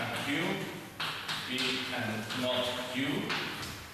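Chalk writing on a blackboard, with several sharp taps as letters and symbols are struck onto the board. A man's voice speaks between the taps.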